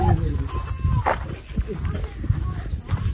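Footsteps and rustling of a person walking along a grassy path, with faint voices coming in near the end.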